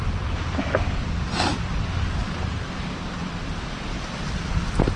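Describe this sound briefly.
Distant lawnmower engine running steadily as a low hum, with a few isolated sharp clicks.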